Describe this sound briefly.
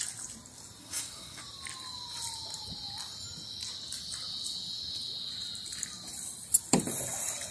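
Canoe paddling.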